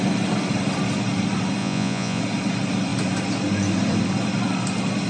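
Metal lathe's motor running with a steady low hum, starting up at the beginning.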